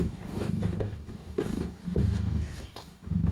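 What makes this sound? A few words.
cat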